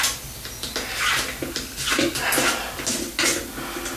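A nylon nut being unscrewed by hand from the threaded plastic shank under a toilet tank, with light scraping and scattered small clicks of plastic on plastic.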